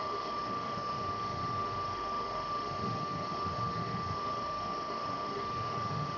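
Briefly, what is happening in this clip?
Metal lathe running at a steady speed, its tool cutting a small mild steel workpiece held in the chuck: an even machine noise with a constant high whine.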